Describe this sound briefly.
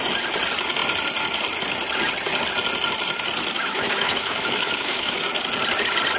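Spinning reel working against a hooked Spanish mackerel on a light jigging rod: a steady, fast, high metallic clicking of the drag giving line and the reel being cranked.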